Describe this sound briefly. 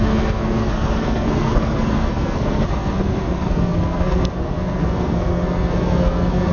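Race car engine under hard acceleration heard from the cockpit, over wind and road noise.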